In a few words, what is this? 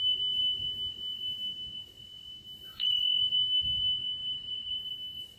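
bell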